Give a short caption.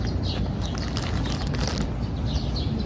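Small birds chirping repeatedly over a steady background hum of city noise.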